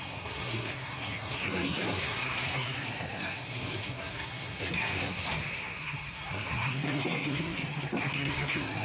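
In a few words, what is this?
backhoe loader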